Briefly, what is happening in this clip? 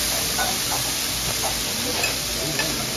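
Kobe beef steak pieces sizzling steadily on a steel teppanyaki griddle.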